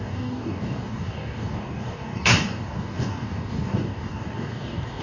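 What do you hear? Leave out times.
Indian Railways passenger train running at speed, heard from a coach window: a steady low rumble of wheels on track.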